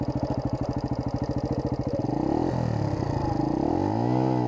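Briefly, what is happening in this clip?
Keeway 125 cc motorcycle engine idling with an even pulse.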